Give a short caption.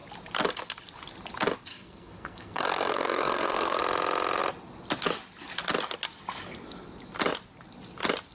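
Spyra electric water gun.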